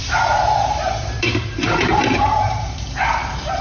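Glass pot lid set down onto a metal wok: a sharp clack about one and a half seconds in, then a quick clatter of knocks as it settles. A wavering high pitched tone is heard near the start and again near the end.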